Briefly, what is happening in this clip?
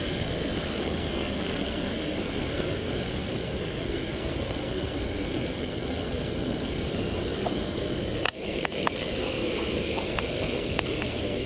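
Mountain stream rushing through a narrow rock gorge: loud, steady white water pouring over boulders.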